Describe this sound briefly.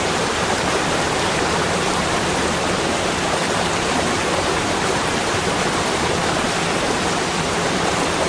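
Small waterfall: water falling and splashing down mossy rocks, a steady, even rush with no breaks.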